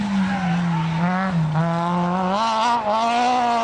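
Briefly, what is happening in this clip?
Citroën Saxo rally car's engine revving hard under a flat-out pass, its pitch climbing and dropping through gear changes.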